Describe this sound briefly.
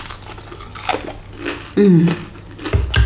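Close-miked eating: a crunchy bite and chewing of crispy chicken wings and curly fries.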